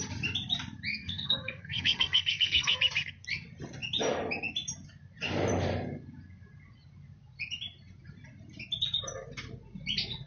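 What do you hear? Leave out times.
Caged European goldfinches chirping and twittering.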